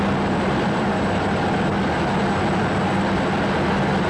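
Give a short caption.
Helicopter in flight, its engine and rotor making a loud, steady drone that does not change, heard from inside the cabin.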